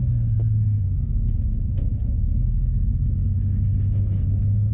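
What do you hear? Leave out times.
Jeep Wrangler JKU's engine working at low speed over rock.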